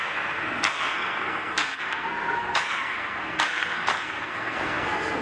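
Ice arena during a ringette game: steady background noise broken by sharp cracks of impact, about one a second, six in all.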